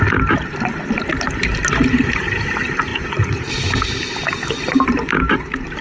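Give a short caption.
Scuba diver breathing through a regulator underwater.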